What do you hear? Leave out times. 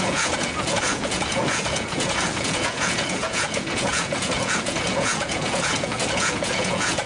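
An old engine running with a steady rhythm of sharp knocks.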